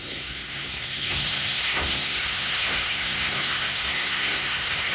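Butter sizzling and frying in a hot frying pan on the stove: a steady hiss that sets in as the butter hits the pan and holds even.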